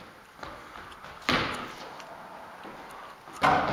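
A basketball bouncing twice on a hardwood gym floor, about two seconds apart, each bounce echoing in the hall. A short squeak near the end.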